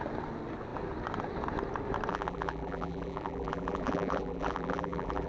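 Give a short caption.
Electric bicycle ridden over a rough dirt track: the bike and the fishing rod clamped to its handlebars rattle and click in irregular bursts over the bumps, over a faint steady hum.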